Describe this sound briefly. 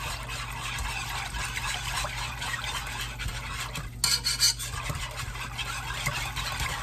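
Wire whisk stirring a thin milk-and-chicken-broth sauce base in a pot, a rapid steady swishing and scraping against the pot's sides and bottom.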